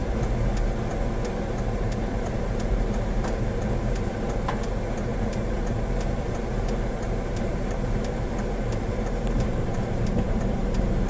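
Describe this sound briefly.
Car running, heard from inside the vehicle: a steady hum of engine and road noise.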